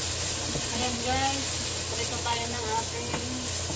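Chopped ginger and garlic sizzling in hot olive oil in a frying pan, stirred with a spatula, with a steady hiss throughout. A single sharp knock comes near the end.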